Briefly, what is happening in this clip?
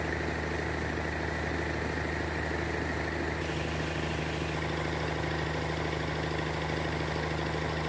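Band sawmill's engine running steadily at idle, the saw not cutting.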